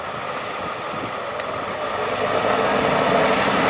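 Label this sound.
truck engine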